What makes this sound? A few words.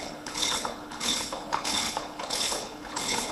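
ratchet wrench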